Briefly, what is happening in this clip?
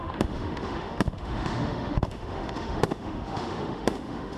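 Fireworks display heard close to the firing site: a continuous dense rumble of launches and bursts.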